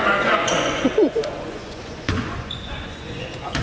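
Basketball being dribbled on a hardwood gym floor, several separate bounces. Shouted voices in about the first second, and a brief high squeak a little after the middle.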